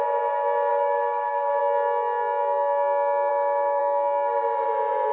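Civil defense warning siren sounding loudly and steadily, with a lower tone within it slowly sinking in pitch.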